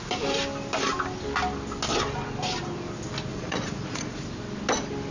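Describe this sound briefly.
Cleaver chopping fish pieces on a thick wooden chopping board: about a dozen sharp, irregular chops.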